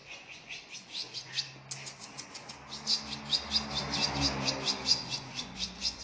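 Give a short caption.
Swiftlets chirping in a swiftlet house.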